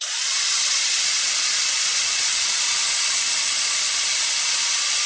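Angle grinder with a cut-off disc running steadily, cutting through a tape-wrapped, fabric-covered stainless braided -6 AN hose; it starts abruptly about a quarter second in as an even, hissing whine.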